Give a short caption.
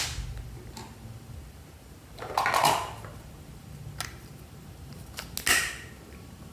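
Metal lipstick tubes being handled: sharp clicks of caps and cases snapping and knocking.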